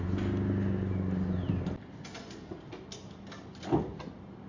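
Forklift running with a steady hum that cuts off suddenly about one and a half seconds in. After that come scattered clicks and knocks, with one sharp knock about three and a half seconds in.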